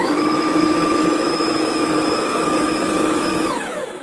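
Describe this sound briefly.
Snow Joe 24V ION+ 13-inch cordless electric snow shovel's motor running with a steady whine.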